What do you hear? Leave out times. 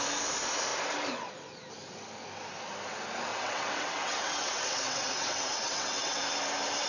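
Evolution R255SMS sliding mitre saw running and cross-cutting laminated chipboard with a fine-tooth blade.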